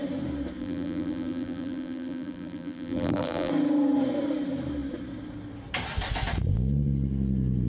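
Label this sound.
car exhaust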